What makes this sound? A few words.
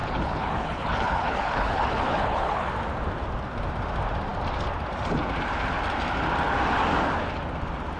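wind noise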